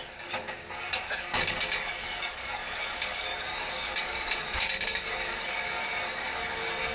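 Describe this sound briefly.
Rusty mamachari shopping bicycle rattling and clanking as it is ridden over a wet road, with frequent sharp metal knocks from the worn frame and parts.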